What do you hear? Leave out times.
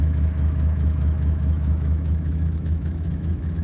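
1979 Chevrolet C70 grain truck's engine running steadily at idle.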